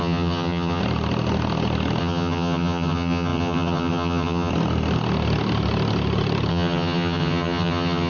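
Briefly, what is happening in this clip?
Sonalika tractor's diesel engine running steadily under load, driving a wheat thresher through its PTO, with the thresher's drum running alongside.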